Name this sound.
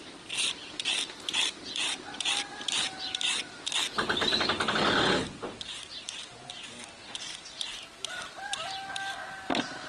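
chicken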